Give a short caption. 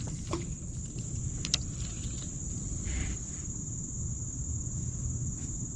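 Steady high-pitched insect drone over a low rumble, with a few light clicks and knocks.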